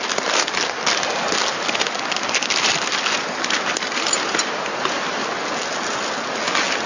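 Wood campfire crackling and hissing beside a pot of water at a boil: a steady hiss dotted with many sharp pops. One louder click comes near the end.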